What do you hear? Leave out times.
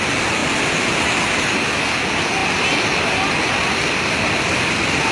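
Steady, loud rush of floodwater, churned and sprayed up by a bus wading through it.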